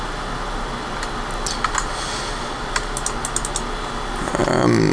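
Scattered computer keyboard key presses and mouse clicks, a few single taps and a quick cluster about two seconds in. Near the end, a brief wordless vocal sound from the narrator is the loudest thing.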